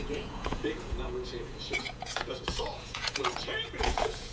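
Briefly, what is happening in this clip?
Trading cards, plastic card holders and card boxes handled on a table: scattered sharp clicks and light rustling.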